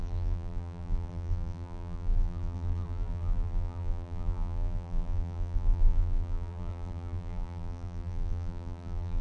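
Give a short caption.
Wind buffeting the microphone in a steady low rumble, with faint bird calls a few times in the background.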